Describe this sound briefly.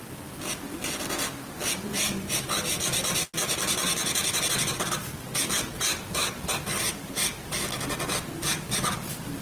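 Marker tip scratching back and forth on paper while black areas of a drawing are filled in, in runs of quick strokes with pauses between.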